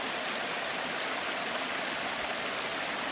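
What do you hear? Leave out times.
A small woodland brook running over rocks in low cascades.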